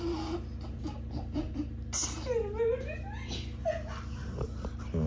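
Yellow Labrador retriever moaning and grumbling in protest at being disturbed: a few drawn-out moans that waver in pitch, the longest and loudest a low groan near the end.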